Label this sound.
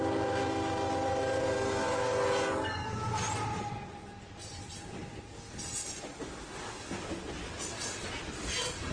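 freight train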